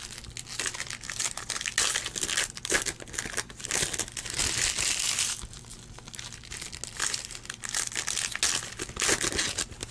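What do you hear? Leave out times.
Foil wrappers of Panini Prizm football card packs crinkling and tearing as the packs are ripped open by hand, in repeated irregular bursts.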